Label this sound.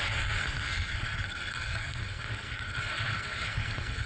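wind noise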